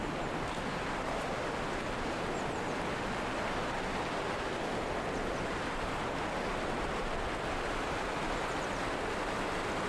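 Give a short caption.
River rapids rushing over rocks below a footbridge: a steady wash of water noise.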